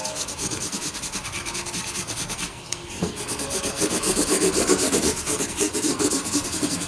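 Light blue colored pencil shading on paper, a quick run of back-and-forth scratching strokes that grows louder about halfway through.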